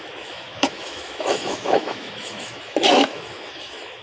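Metal spoon scraping and knocking against a clay cooking pot as thick onion-tomato masala with spice powders is stirred, in irregular strokes with the loudest scrape about three seconds in, over a faint steady hiss of frying.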